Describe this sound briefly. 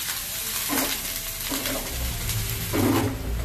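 Chopped vegetables and garlic sizzling in oil in a non-stick frying pan over a gas burner, with several short scraping strokes as the food is stirred and the pan tossed.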